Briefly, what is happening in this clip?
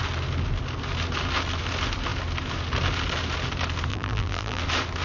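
Heavy rain pelting the car's roof and windshield in a dense, steady patter, heard from inside the cabin. Under it runs the low, steady drone of the car and its tyres on the flooded road.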